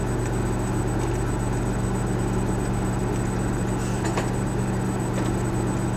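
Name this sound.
microwave oven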